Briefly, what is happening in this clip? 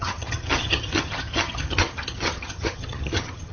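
Close-miked chewing and biting of spicy braised beef short ribs (galbi-jjim), with many small wet clicks and crackles, and the odd clink of chopsticks or the rib bone against the metal pan.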